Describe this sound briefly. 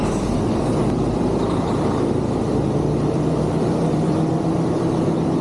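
Semi truck's diesel engine running steadily as the tractor-trailer backs slowly.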